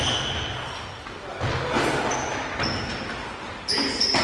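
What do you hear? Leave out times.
Indoor football game in a reverberant sports hall.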